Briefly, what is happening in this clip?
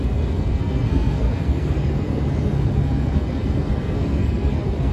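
Container freight train wagons rolling past on the track, a steady rumble of steel wheels on rail with some clickety-clack.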